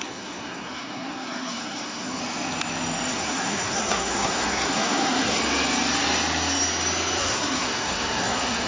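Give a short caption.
Orion VII city bus passing close and pulling away up the street, its engine running with a high whine over a low hum; the sound swells as it goes by and fades as it draws away.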